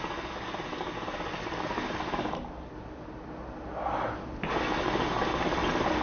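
Hookah water bubbling in the glass base as smoke is drawn through the hose: one long draw, a pause of about two seconds, then a second, louder draw starting about two-thirds of the way in.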